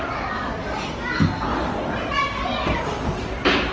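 Young children's voices and chatter in a large indoor hall, with a dull thump about one and a half seconds in and a sharper knock near the end.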